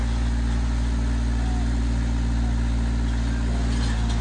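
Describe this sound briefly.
Vermeer mini skid steer's engine running steadily.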